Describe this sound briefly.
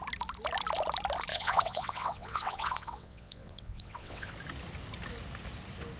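Water splashing and trickling as a sandfish sea cucumber is lifted out of a shallow pool, squirting out a jet of water.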